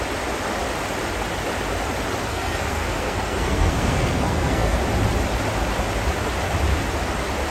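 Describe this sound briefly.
Shallow rocky creek rushing over stones and small falls, a steady rush of water.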